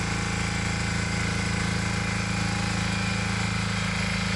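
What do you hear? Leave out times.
Valpadana motocultivator's Lombardini 8 hp, 359 cc engine running steadily as the tiller works the soil.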